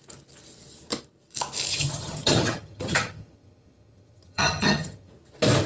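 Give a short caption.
Kitchen knife chopping lettuce on a wooden cutting board: quick irregular knocks of the blade through the leaves onto the board, with short pauses between runs of strokes.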